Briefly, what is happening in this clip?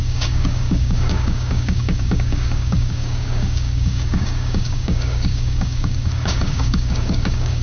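Small ink cube dabbed over and over onto a clear photopolymer stamp on an acrylic block, inking it in the next green.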